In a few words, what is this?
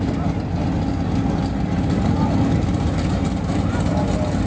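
race car engine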